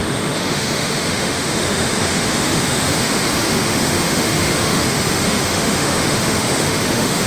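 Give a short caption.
Steady rushing of a small waterfall and stream pouring over rocks into a pool.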